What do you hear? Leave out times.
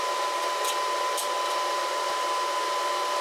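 Electric welding arc burning on thin sheet steel: a steady crackling hiss with scattered sharp pops.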